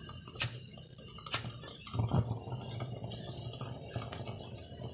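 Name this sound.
alcohol stove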